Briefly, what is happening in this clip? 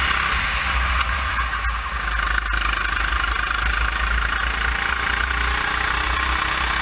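Sodi RT8 kart's four-stroke engine running hard on track.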